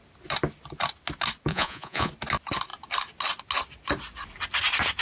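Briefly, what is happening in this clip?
Sandpaper rubbed by hand over a wooden Stanley No. 4½ plane knob, taking the old dark finish down to bare wood. First come many quick, uneven strokes.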